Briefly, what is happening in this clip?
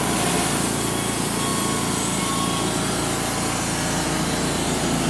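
Homemade band sawmill's gasoline engine running steadily under load as its band blade saws through a walnut log.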